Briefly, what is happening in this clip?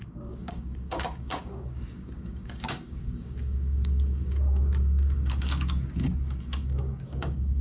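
Irregular small clicks and taps of a hand transfer tool and metal latch needles on a knitting machine's needle bed as stitches are lifted and moved from needle to needle for lace eyelets.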